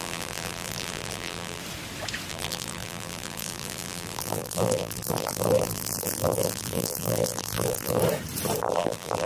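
Stone roller rolled back and forth on a flat grinding stone (ammi kal), crushing wet yellow spice paste. From about four seconds in it sets up a rhythm of grinding strokes, about one and a half a second.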